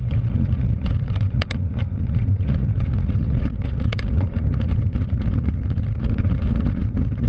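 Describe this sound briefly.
Cyclocross bike at race speed heard from a GoPro mounted on the bike: a steady, loud wind rumble on the camera housing over the rolling noise of knobby tyres on dry dirt and gravel, with scattered small clicks and rattles from the bike over bumps.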